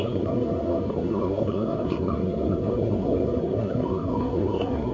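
Steady low rushing of a swollen, fast-flowing river current, with a faint short click about one and a half seconds in.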